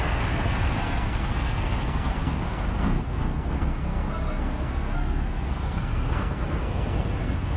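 Busy street traffic dominated by the low, steady running of a diesel chicken bus (a converted school bus) close by, with faint voices in the background.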